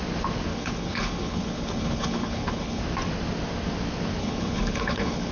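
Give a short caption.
Light clicks and taps of metal and plastic as a 2.5-inch SSD and the Intel NUC's bottom lid and drive bracket are handled and fitted together by hand.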